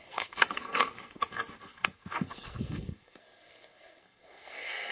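Pokémon trading cards being handled: a run of small clicks and scrapes as the cards slide against each other in the hands, stopping about three seconds in. A faint hiss follows near the end.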